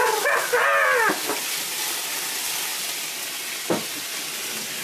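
Bananas sizzling in brandy and butter in a hot cast iron skillet during a flambé, a steady frying hiss. A person's voice sounds briefly at the start, and there is a single sharp knock about four seconds in.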